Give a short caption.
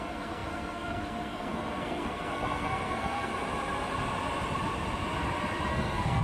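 Bombardier Talent 2 (DB class 442) electric multiple unit pulling away: wheels rumbling and knocking over the track.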